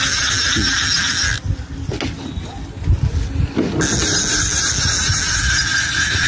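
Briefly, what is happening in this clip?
Fishing reel's drag buzzing in a high, steady whir as a hooked fish pulls line.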